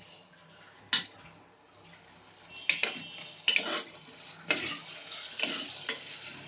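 Metal ladle clinking and scraping against the inside of an aluminium pressure cooker as onions, green chillies and ginger-garlic paste are stirred together. There is one clink about half a second in, then a run of clinks and scrapes in the middle.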